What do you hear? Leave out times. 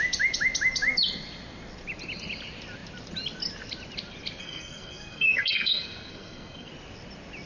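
Eurasian tree sparrows chirping.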